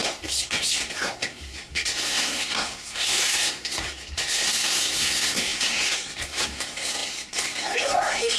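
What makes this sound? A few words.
wrapping paper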